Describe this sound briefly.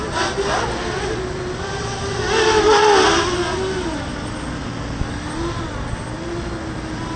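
EMAX Nighthawk Pro 280 racing quadcopter flying overhead.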